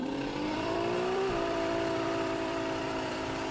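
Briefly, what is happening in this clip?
Single-turbo 2JZ-GTE inline-six in a Lexus IS300 pulling hard under full throttle.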